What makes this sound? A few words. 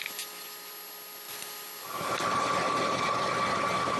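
foam handling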